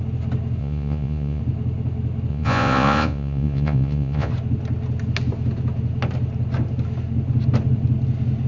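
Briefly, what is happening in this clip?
Pickup truck engine idling with a steady low hum.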